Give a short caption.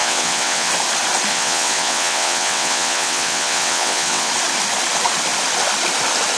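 Small cascade of spring water running steadily over rock steps and splashing into a shallow pool.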